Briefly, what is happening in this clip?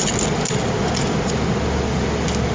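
Light metallic jingling and clinking from the loose broken piston rings and beaded oil-ring expander of a shattered piston as it is handled. The piston comes from a blown Toyota 5E-FE engine.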